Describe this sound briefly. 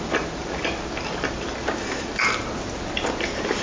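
Close-miked chewing of soft, saucy giant fusilli pasta: irregular small wet mouth clicks and smacks.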